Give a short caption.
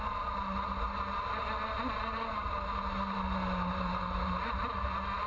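A KZ2 shifter kart's 125cc two-stroke engine at racing speed, heard onboard. It is loud throughout, its pitch rising and falling again and again as it revs up and drops back through the corners.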